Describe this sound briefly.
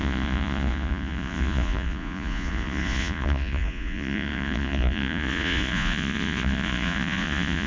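Motocross dirt bike engine at race pace, revving up and dropping back again and again through gear changes and throttle blips, with wind noise on an onboard action camera. A couple of sharp knocks come from the bike over the rough track.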